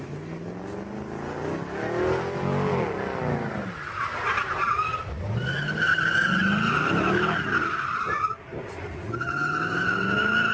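A Chevrolet Corvette C5's V8 revving up and down several times while its tyres squeal as the car slides round. There is a long screech from about four seconds in and another near the end.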